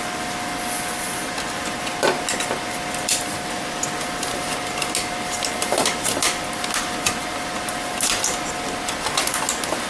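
Scattered clicks, taps and knocks of a hard drive and its IDE ribbon cable being handled and pushed into place in a sheet-metal DVR chassis, a few at a time with short pauses between.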